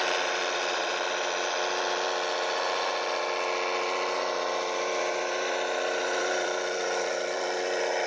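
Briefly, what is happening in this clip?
Radio-controlled model trucks driving in mud: a steady mechanical whine from their electric drive motors and gearboxes.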